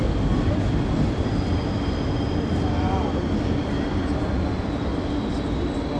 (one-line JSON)
{"title": "Berlin Ostbahnhof, platform - Berlin Ostbahnhof, survey point, platform 6", "date": "2008-07-20 14:30:00", "description": "sunday, 20.07.2008, 2:30pm\nstation ambience, microfon on a survey point right on the platform.", "latitude": "52.51", "longitude": "13.44", "altitude": "44", "timezone": "Europe/Berlin"}